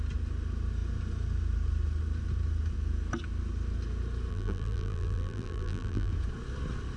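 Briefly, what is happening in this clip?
Stels Guepard 850 ATV engine running under way, its pitch rising and falling as the throttle changes, with a deep steady rumble underneath.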